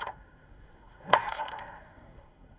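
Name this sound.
ratchet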